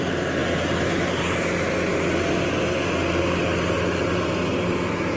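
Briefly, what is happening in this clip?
Kubota DC-105X rice combine harvester working through the crop, its diesel engine and threshing machinery making a steady mechanical drone.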